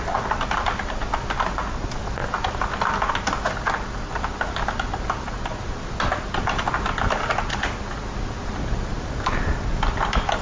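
Computer keyboard keys clicking as a terminal command is typed, in several short bursts of keystrokes with pauses between.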